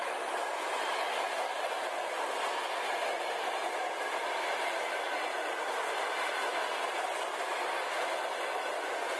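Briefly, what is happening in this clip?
Coaches of a passenger train hauled by a ChS7 electric locomotive rolling past, a loud steady rumble with the clickety-clack of wheels over rail joints.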